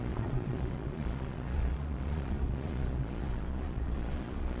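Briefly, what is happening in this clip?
City street traffic.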